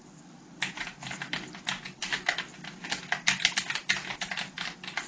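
Fast typing on a Cooler Master SK650 mechanical keyboard with Cherry MX switches: a quick run of many keystrokes starting about half a second in.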